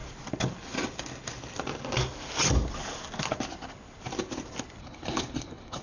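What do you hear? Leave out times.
A cardboard shipping box being opened by hand.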